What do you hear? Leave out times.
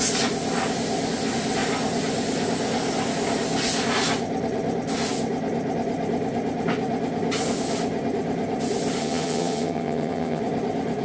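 Hissing blasts, switched on and off several times, aimed at a brush cutter's engine, over a steady motor drone.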